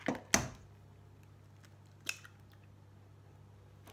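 An egg tapped on the rim of a stainless steel mixing bowl and cracked open: a few sharp cracks in the first second, the loudest about half a second in, and one more crack about two seconds later.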